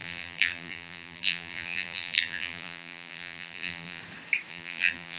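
Rainwater dripping close by in a heavy thunderstorm downpour: irregular sharp drips, about one or two a second, over a faint steady hiss of rain.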